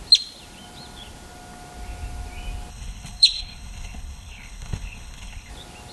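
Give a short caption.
Yellow-bellied marmot giving its alarm call.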